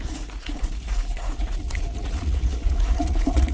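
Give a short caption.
Mountain bike on a dirt trail: tyres crunching over dirt and dry leaves, with scattered clicks and rattles over a low rumble.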